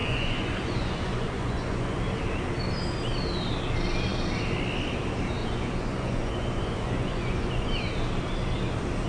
Cl., Bogotá, Colombia - Covid sunrise
Sunrise, May 26th 2020, during the COVID-19 quarantine. Lockdown had been eased, that is why your can hear cars passing by. But the bird songs are clear, and stronger than pre-quaratine times.
26 May, 04:47